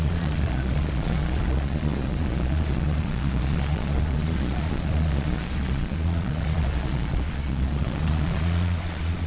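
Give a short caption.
Sportfishing boat's engines running steadily under way, a constant low drone with the wake churning and rushing behind, and wind buffeting the microphone.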